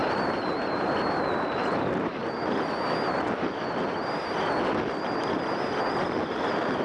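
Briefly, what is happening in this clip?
Skis scraping and carving over groomed, hard-packed snow on a downhill run, a continuous rough hiss with irregular surges as the edges bite, mixed with wind rushing over the microphone.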